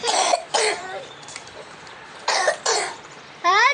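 A person coughing: two pairs of short coughs, the first pair soon after the start and the second about two and a half seconds in. A child's high-pitched voice starts near the end.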